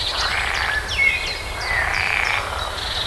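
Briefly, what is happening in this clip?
Forest ambience with frogs croaking: many short calls and trills overlapping in a continuous chorus, with a few louder calls standing out now and then.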